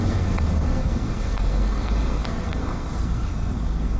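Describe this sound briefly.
Outdoor background noise.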